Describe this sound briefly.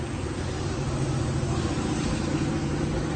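A motor vehicle passing on the road.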